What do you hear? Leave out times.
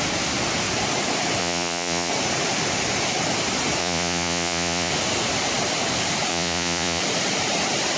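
Thi Lo Su waterfall's tiers pouring into a plunge pool: a loud, steady rush of falling water.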